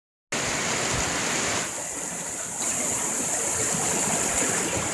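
Fast floodwater rushing and churning down a street in a steady, even rush. It starts after a brief half-second gap of silence.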